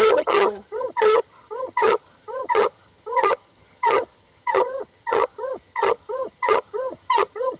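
Walker coonhound barking in a fast, unbroken run of short, sharp yelping barks, about three a second, each rising and falling in pitch.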